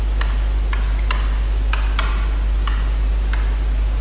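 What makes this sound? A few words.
stylus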